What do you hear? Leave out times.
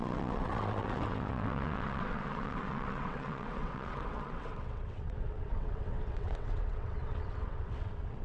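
Wind rushing over the microphone, mixed with the tyre noise of a loaded gravel bike rolling along a tarmac lane.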